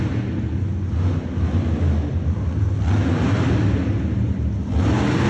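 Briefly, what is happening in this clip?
Monster truck engine revving hard, rising and falling in repeated surges of throttle as the truck drives and jumps on the dirt.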